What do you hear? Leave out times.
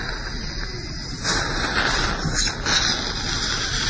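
Dental water syringe hissing as it sprays and rinses the teeth, in several bursts of different lengths, with a sharp click or two between them. Recorded close up in binaural sound.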